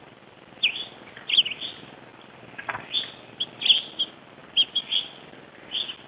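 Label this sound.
songbird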